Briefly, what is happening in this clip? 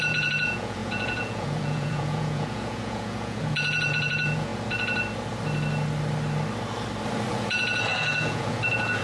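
iPhone alarm going off.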